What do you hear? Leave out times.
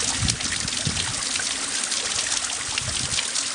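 Running water: a small hill stream trickling and splashing over rocks.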